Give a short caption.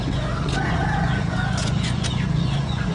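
Hens clucking faintly in the background over a steady low hum, with a few soft snaps and rustles as moringa leaves are stripped from their stems by hand.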